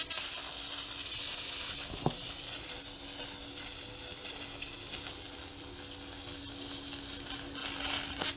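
TIG welding arc on steel: it strikes with a sharp crack about a third of half a second in, hisses steadily for about eight seconds, then cuts off.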